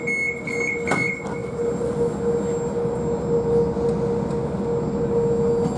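Moscow Metro train running between stations, heard from inside the carriage: wheel and track rumble with a steady whine. A single click comes about a second in.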